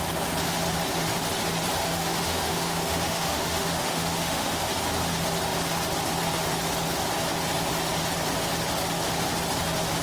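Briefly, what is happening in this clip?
Whole fish deep-frying in a wok of hot oil: a steady, even sizzle of bubbling oil.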